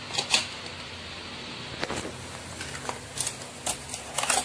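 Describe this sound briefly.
Hard plastic clicks and clatters of a toy race track set and small toy cars being handled.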